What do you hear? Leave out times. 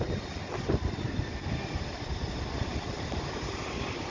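Vintage 'Red Rattler' electric train running along the platform as it comes in. There is a steady rumble of wheels on rails.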